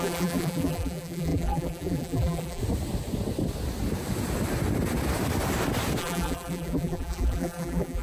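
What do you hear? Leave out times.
Ocean surf breaking and washing up a sandy beach.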